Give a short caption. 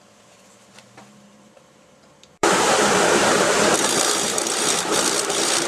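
Wood lathe running while a turning tool cuts into a hard oak blank: a steady motor hum under the dense hiss and scrape of the cut.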